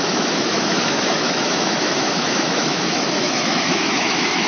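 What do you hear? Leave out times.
Fast mountain river rushing over boulders in white-water rapids, a steady, unbroken rush of water.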